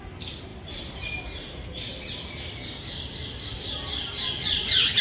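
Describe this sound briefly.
Indian palm squirrel chirping.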